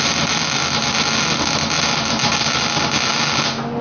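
Electric arc welding on a steel exhaust pipe: a steady crackling hiss with a faint buzz, cutting off near the end as the arc is broken.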